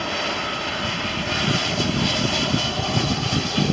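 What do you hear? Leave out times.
Boeing 757's twin turbofan jet engines on final approach: a steady jet roar with a thin high-pitched whine over it. It grows louder as the airliner comes in low over the runway.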